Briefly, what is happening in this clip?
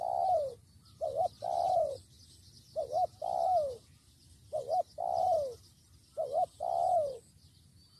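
Spotted dove cooing: short coos that fall in pitch, mostly in pairs.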